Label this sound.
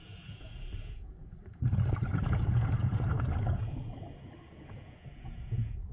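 scuba regulator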